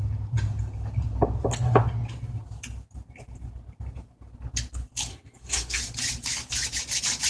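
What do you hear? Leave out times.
A person chewing seasoned potato wedges close to the microphone: soft wet mouth sounds.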